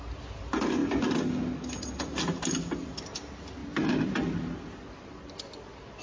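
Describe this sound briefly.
Metal clunks and clinks from a vertical water pump being lowered onto and seated in the steel mounting flange of a test tank.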